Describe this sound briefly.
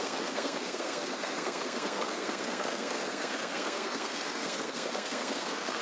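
Heavy rain pouring steadily onto a flooded lane, the drops splashing into standing water in a dense, unbroken hiss.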